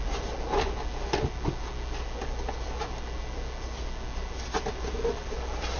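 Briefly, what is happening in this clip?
Light clicks, taps and rubbing of metal parts as a homemade metal drive cage on rubber-buffered screws is worked into place in a Cooler Master Elite 130 computer case.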